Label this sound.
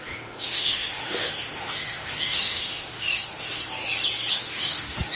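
bird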